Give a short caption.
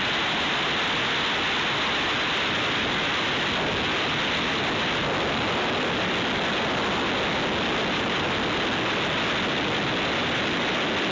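The rush of the Iguazú Falls' water pouring over the cliff.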